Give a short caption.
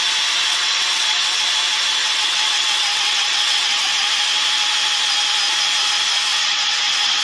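Makita XFD14 cordless drill running steadily under load as it drives a long wood auger bit into a tree trunk, boring a 1 1/8-inch hole.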